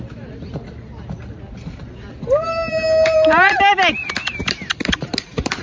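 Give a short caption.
A horse neighing.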